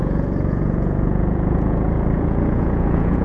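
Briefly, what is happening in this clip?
Go-kart engine running under throttle, heard from on board the kart.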